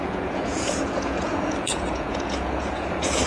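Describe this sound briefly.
Eating at a shared plate: scattered sharp clinks of a metal fork against a plate.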